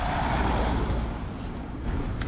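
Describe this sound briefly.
A road vehicle passing.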